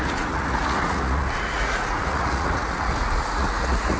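Steady city road traffic noise heard from a moving bicycle, under a heavy, even low rumble.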